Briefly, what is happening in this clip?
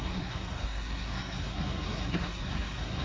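Stand-on tracked mini skid steer running steadily under load as it drives forward with its bucket cutting into the dirt, a steady high whine over the engine.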